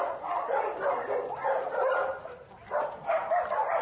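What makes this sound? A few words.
puppy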